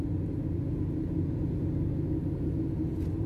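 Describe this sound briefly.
Steady engine and road rumble heard from inside a Toyota car's cabin as it drives along, with a constant droning tone running through it.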